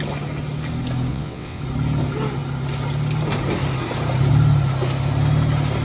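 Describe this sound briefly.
Toyota 4Runner engine pulling at low revs, swelling and easing as the truck crawls over rocks.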